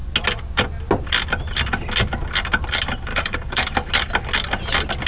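Ratchet wrench clicking in quick, uneven runs of about four or five clicks a second, as the ratchet is worked at the truck's master cylinder.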